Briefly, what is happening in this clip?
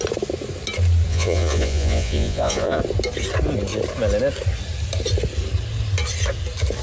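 A large metal spoon stirring and scraping around a metal pot of chicken frying in oil and browned sugar, sizzling over a wood fire, with many sharp clicks of the spoon against the pot. A low steady rumble runs underneath.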